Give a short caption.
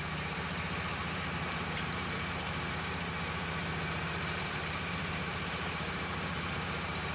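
Wood-Mizer LT15 portable sawmill's engine idling steadily between cuts.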